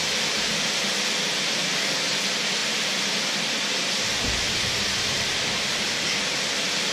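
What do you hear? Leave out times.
Steady hissing rush of pots of water at a hard boil on an electric stove, giving off heavy steam.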